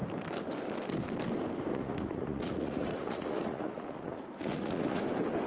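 Many fireworks going off across a city at once: a continuous rumble and crackle of distant bursts, with sharper bangs every half second or so. The din dips briefly about four and a half seconds in, then picks up again.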